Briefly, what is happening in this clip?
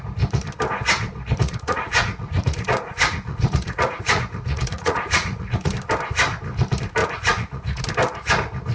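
Turntable scratching of a kick-and-snare drum sample, cut with the mixer crossfader into a fast, rhythmic run of short strokes. The pattern is the three-click orbit on the forward push and the three-tear pause on the pull back, which makes drum-like kick and snare hits.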